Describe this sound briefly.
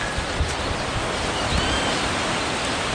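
Outdoor ambience: a steady rustling, windy hiss.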